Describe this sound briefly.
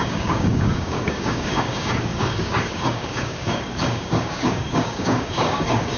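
Strasburg Rail Road steam locomotive working a passenger train.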